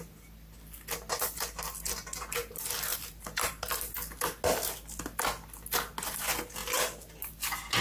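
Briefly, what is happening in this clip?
Slime squeezed and pressed by hands, giving sticky crackles, squelches and small popping air pockets in bursts separated by short quiet pauses.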